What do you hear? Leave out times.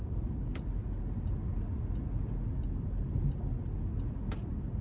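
Steady low road and engine rumble inside a moving car's cabin.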